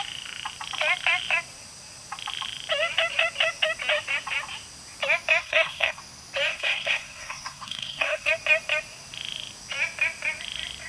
青蛙阿婆家, Taomi Ln., Puli Township - Different kinds of frogs chirping
Frog chirping, Many species of frogs, Insect sounds
Zoom H2n MS+XY
11 August 2015, ~21:00